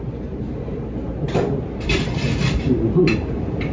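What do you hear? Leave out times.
A man drinking beer from a glass over the low background of a small restaurant.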